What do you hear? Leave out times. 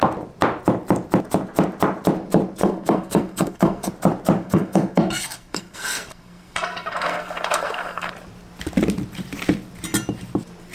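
A Chinese cleaver chopping a carrot on a white plastic cutting board, each stroke a sharp knock of blade on board.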